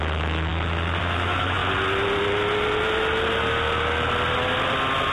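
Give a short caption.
Honda CBR250RR's inline-four engine at high revs under heavy wind noise.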